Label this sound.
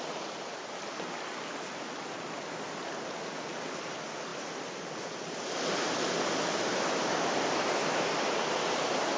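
ocean waves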